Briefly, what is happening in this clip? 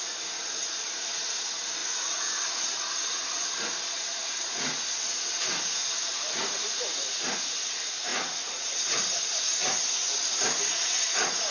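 BR Standard Class 7 'Britannia' Pacific steam locomotive starting its train away from a station. A steady hiss of steam from around its cylinders runs throughout.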